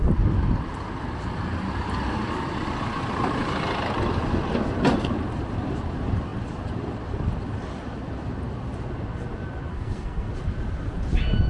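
A small truck's engine running as it drives slowly along the street, over a steady street rumble. A single sharp click comes about four and a half seconds in, and a steady high tone starts near the end.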